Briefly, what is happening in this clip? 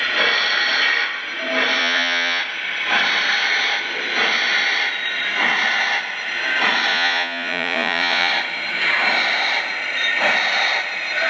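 Lionel Vision GS-4 O gauge model steam locomotive's sound system playing an evenly repeating steam chuff with hiss as the engine runs.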